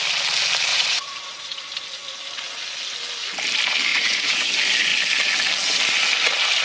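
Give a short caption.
Catla fish heads frying in hot oil in a wok, with a loud, steady sizzle.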